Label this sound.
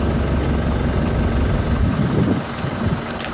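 engine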